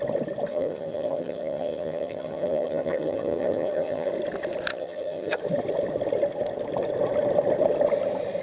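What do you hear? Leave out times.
Underwater sound picked up through a camera's waterproof housing on a scuba dive: a steady, muffled rush of water.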